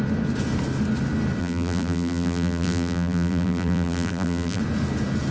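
Steady cabin noise of an Airbus A350-900 taxiing, its Rolls-Royce Trent XWB engines at low taxi power: a continuous low rumble with a thin steady whine above it.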